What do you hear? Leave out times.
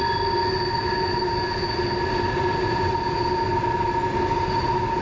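Freight train wheels squealing against the rails as the cars grind around a tight curve: several steady high tones that waver slightly, over the low rumble of the rolling train.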